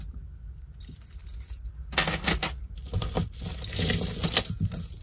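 Metal jewelry clinking and jangling as pieces are handled and set down: a short spell of clatter about two seconds in, then a longer one from about three seconds in.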